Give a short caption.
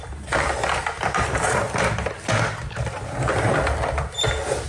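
Hard plastic toy car handled and pushed about on a wooden tabletop.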